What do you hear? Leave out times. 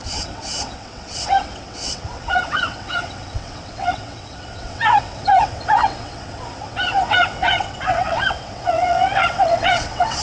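Hunting beagles giving tongue.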